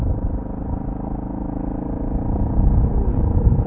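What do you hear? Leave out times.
Adventure motorcycle engine idling.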